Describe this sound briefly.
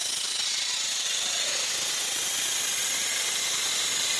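Electric abrasive chop saw cutting through a rectangular metal tube. The motor runs with the disc spinning free.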